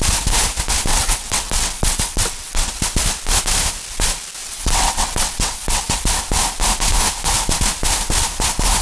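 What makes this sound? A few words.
tapping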